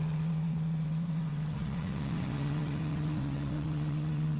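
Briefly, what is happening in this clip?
Race car engine at hard throttle, heard from inside the stripped cabin, its note climbing through the revs and dropping back several times as the driver shifts and lifts.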